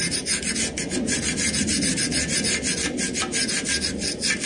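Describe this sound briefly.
A wire galley brush on a long rod, worked back and forth inside the oil passages of a Willys L134 engine block: a steady scraping rub.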